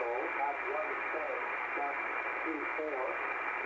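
Trenton Volmet aviation weather voice broadcast received on shortwave in upper sideband through a communications receiver: a thin, muffled voice, hard to make out, over steady static hiss.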